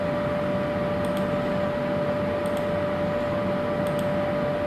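Steady background hum with a constant mid-pitched tone, and faint double clicks about every second and a half.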